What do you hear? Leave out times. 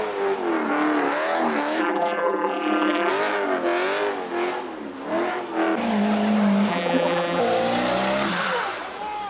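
Car engines revving hard during burnouts and donuts, the engine pitch bouncing up and down with tyres screeching.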